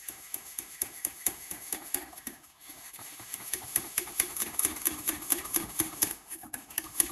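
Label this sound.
whisk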